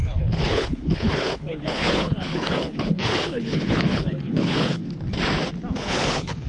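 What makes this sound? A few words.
footsteps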